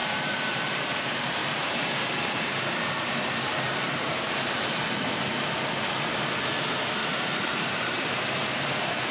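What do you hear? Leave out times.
Wood sawdust making machine running under load, crushing wood into fine sawdust that pours out of its discharge. It makes a loud, even rushing noise with a faint wavering whine on top.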